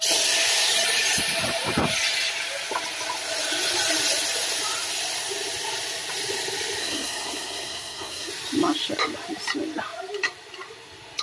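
Hot tempering oil with fried spices sizzling loudly as boiled dal is poured into it: a sudden hiss that breaks out just after the start and slowly dies down over several seconds. A few light clinks of the pots come near the end.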